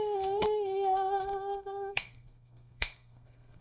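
A woman's voice holds one long, steady note until about halfway, with sharp snaps over it. After that come three single loud snaps, a little under a second apart.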